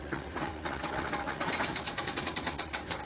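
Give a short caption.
Hydraulic breaker on a skid-steer loader hammering into a concrete step: rapid, loud percussive blows in spells with short lulls.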